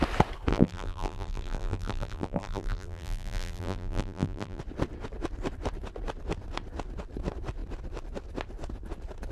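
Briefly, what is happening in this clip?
Close-up crunching and squeaking of fluffy freezer frost being chewed: a dense, continuous run of crisp little crackles.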